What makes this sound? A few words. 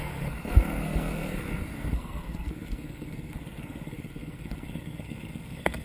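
vehicle engine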